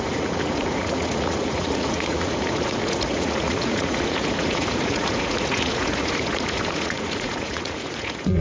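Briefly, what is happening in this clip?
Water boiling in a large pot: a steady bubbling hiss with scattered small pops.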